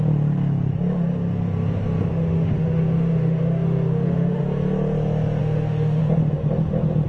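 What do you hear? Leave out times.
Motorcycle engine and exhaust heard from the saddle while riding, running at a steady pitch that shifts with the throttle.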